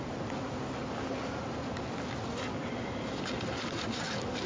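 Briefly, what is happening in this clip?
A faint steady hum of honeybees flying around the hives.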